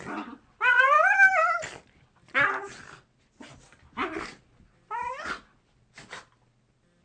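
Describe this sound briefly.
Dogs play-fighting.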